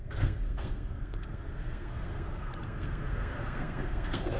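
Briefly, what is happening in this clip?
Road traffic.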